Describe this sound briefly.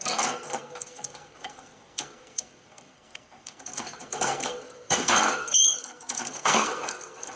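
Green-cheeked conure wrestling a pinecone on a wire cage floor.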